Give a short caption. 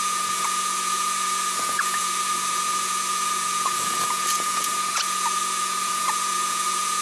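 Steady high-pitched whine over a constant hiss from running bench equipment during microsoldering, with a few faint ticks from work on the board.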